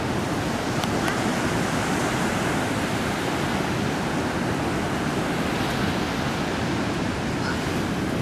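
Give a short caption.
Ocean surf breaking and washing up a sandy beach: a steady, unbroken rush of wave noise.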